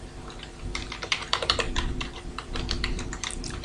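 Computer keyboard being typed on: a run of quick, soft key clicks after a brief pause at the start.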